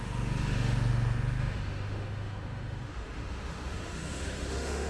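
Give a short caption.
Street traffic.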